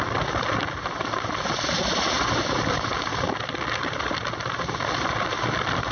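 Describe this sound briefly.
Wind buffeting the microphone over the rush of breaking waves along a sailing yacht's hull in heavy seas.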